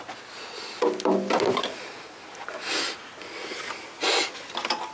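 Handling noise of work in a car's engine bay: scattered clicks and knocks, with a short hissing noise about three seconds in and another just after four seconds.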